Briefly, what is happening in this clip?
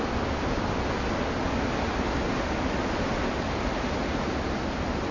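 Ocean surf breaking on a rocky shore: a steady, even rush of foaming water with no single wave crash standing out.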